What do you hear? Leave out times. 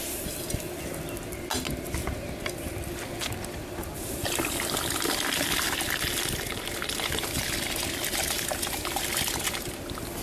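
Soaked rice and its water poured from a clay bowl into a pot of boiling water.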